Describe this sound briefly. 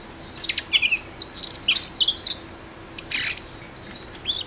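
Caged blue-headed robin singing.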